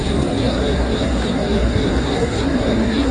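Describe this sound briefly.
Crickets chirping in a fast, steady trill.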